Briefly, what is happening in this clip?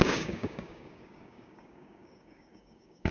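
A 32-shot, 500-gram fireworks cake firing in a fan.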